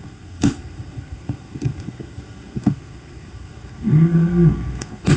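Small metal clicks of a pin-tumbler lock cylinder being taken apart by hand, a plug follower worked in against a very strong pin spring, with a sharp click about half a second in and another near the end. A brief low hum of a voice comes shortly before the last click.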